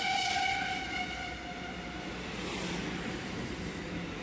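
Amtrak Pacific Surfliner bilevel passenger cars rolling past along the platform with a steady low rumble. A sustained high tone sounds over it at the start and fades out about two seconds in.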